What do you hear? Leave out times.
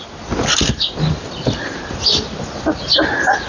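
Newborn puppies whimpering and squeaking.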